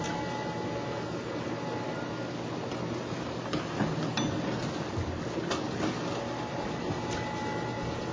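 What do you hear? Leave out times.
All-Fill Model 1545 piston filling machine running as it fills a row of plastic bottles.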